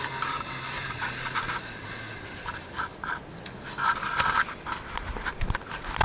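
Scratching, rubbing and knocking of handling noise on the camera's microphone, growing into loud crackles in the last half second. Under it at the start, the faint hum of the off-road trial vehicle's engine fades out about two seconds in as it drives away.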